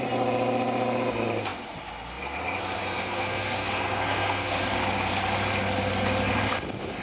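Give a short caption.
Engines of modified off-road 4x4s working through mud ruts, revving up and down and holding steady throttle in turns, with abrupt changes where clips are cut together.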